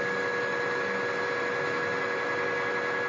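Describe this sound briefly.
Precision Matthews PM1440TL metal lathe running steadily, its motor and gearing giving a constant whine, while the table legs are drilled and tapped.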